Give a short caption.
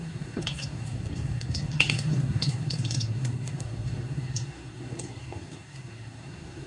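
Hot cooking oil in a kadai crackling with scattered small pops as it heats over fried fish residue.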